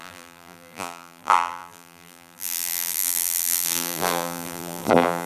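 A bowl being cleaned by hand: a few light clicks, a hiss of under a second about halfway through, and a sharp knock near the end.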